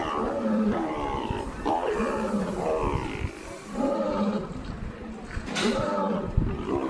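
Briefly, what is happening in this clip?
A lion's roars and growls, a run of drawn-out calls one after another, each falling in pitch.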